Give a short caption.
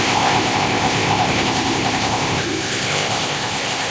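Sawmill saw machinery running steadily, a loud even mechanical drone. The sound changes a few times as boards are fed through the saw.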